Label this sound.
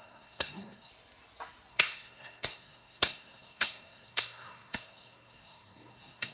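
hoe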